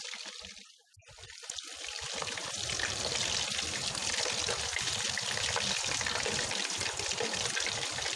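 Chicken pieces sizzling in hot oil in a kadai at the end of deep-frying, as the browned pieces are lifted out. The sizzle drops out for about a second near the start, then returns as a steady hiss with small crackles.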